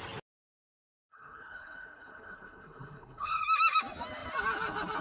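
An animal's whinnying call: a drawn-out pitched call that breaks into a loud, trembling trill partway through, then carries on rougher and less even. Before it, a short stretch of noise cuts off into about a second of silence.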